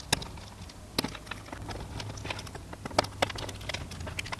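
Irregular small clicks and taps of a thin metal pick tool working terminal pins out of a white plastic gauge-cluster wiring connector, a few sharp ticks scattered through, over a faint steady low hum.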